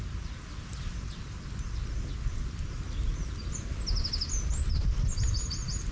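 Wind rumbling on the microphone in gusts, strongest a little past halfway. A small songbird sings a quick run of high chirps and trills about halfway through.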